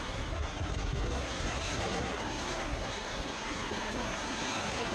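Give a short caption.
River water rushing over shallow rapids around an inflatable raft.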